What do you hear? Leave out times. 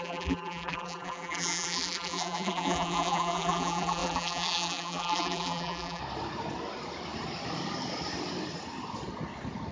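Labrie Top Select side-loading recycling truck pulling away from a curbside stop.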